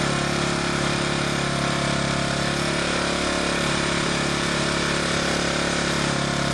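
Small single-cylinder portable generator engine running steadily under a light electrical load, with its speed easing down slightly as the full-throttle RPM adjustment screw is turned.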